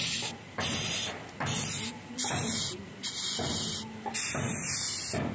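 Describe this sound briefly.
Female horn (rhinoceros) beetle stridulating, rubbing its wings against its back.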